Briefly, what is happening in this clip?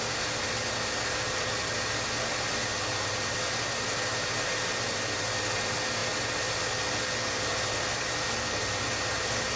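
Dumore 44 tool post grinder running, its wheel taking a light grinding pass on the back face of a turning lathe spindle nose.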